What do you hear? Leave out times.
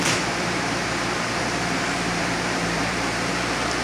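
Nippon Sharyo light rail car standing with its doors open, its air-conditioning and onboard equipment humming steadily.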